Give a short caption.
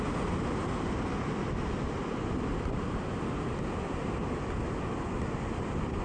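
Ocean surf breaking and washing up a sandy beach at a spring-tide high tide, a steady rush of noise, with wind buffeting the microphone.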